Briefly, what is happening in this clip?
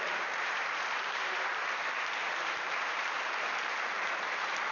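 Sustained applause from a large audience in a dense, even clatter of clapping that holds at a steady level.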